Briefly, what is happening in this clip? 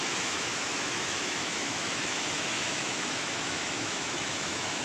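Floodwater pouring from a dam's open spillway gates and churning in the river below: a steady, unbroken rush of water.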